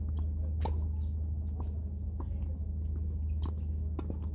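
Tennis ball strikes and bounces on a hard court during a doubles rally: a handful of sharp pops, the loudest about a second in, over a steady low hum.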